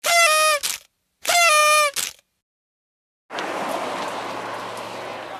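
Two short horn-like tones, each under a second long and sagging slightly in pitch, sounded about a second apart. From about three seconds in comes a steady rushing noise of outdoor road ambience.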